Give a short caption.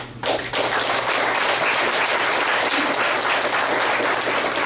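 Audience applauding.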